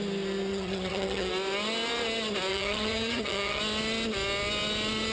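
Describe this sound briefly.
TM K8 125 cc two-stroke engine of a KZ gearbox kart running hard on track. Its pitch climbs and falls repeatedly as it accelerates, shifts gear and slows for corners.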